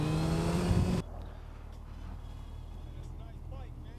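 Suzuki Hayabusa's inline-four engine pulling in gear, its pitch rising slowly, with wind rush on the mic. The sound cuts off abruptly about a second in, leaving a much quieter low engine idle.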